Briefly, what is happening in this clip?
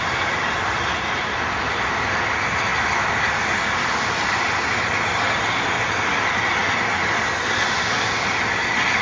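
Steam locomotive working with its train in the distance: a steady wash of steam and running noise with no distinct exhaust beats, swelling a little at times.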